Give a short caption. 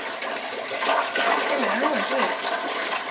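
Several people blowing through drinking straws into a large fishbowl cocktail, the liquid bubbling and gurgling steadily like hot-tub jets.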